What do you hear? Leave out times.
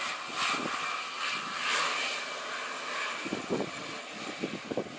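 De Havilland Canada DHC-6-300 Twin Otter's two Pratt & Whitney PT6A turboprop engines and propellers on final approach, a steady high whine fading as the aircraft passes and descends away.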